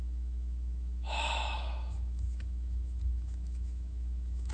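One soft breathy sigh of about two-thirds of a second, about one and a half seconds in, over a low steady hum, with a few faint ticks near the end.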